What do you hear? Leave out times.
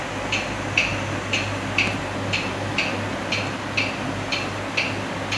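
Antique Robbins & Myers electric fan's motor humming steadily.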